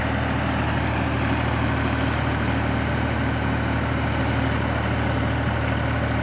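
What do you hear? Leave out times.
Tractor diesel engine running steadily under load, powering a PTO-driven bund former that cuts and shapes a mud ridge along a flooded paddy field.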